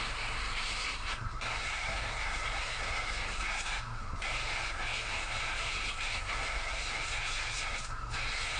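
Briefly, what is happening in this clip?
Airbrush compressor running with a steady hum while an airbrush sprays primer in a hissing stream.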